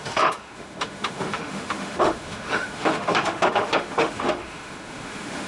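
Train in motion: a run of sharp metallic knocks and clatter over the steady rushing noise of the ride, two heavy knocks at the start, then a quicker, uneven string of about ten knocks that dies away before the end.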